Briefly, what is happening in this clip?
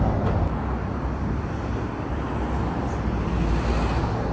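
Busy road traffic with trucks and cars passing close by. The low diesel engines of the medium and heavy trucks run under steady tyre and road noise, swelling as each truck goes past.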